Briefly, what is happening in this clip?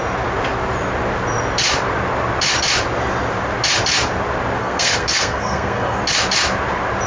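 Camera shutter firing repeatedly.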